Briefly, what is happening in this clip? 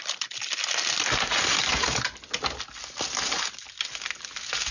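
Paper mailer being peeled open and bubble wrap and a plastic sleeve crinkling as the contents are unwrapped by hand.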